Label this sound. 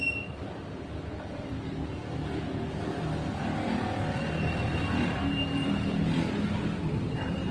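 vehicle engine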